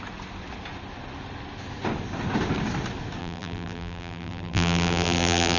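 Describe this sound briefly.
Heavy Tata diesel trucks passing close by at low speed over a rough, wet road.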